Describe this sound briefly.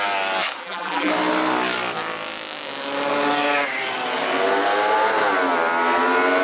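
Racing motorcycle engines at full throttle passing by close to the track edge, their pitch climbing and falling again and again.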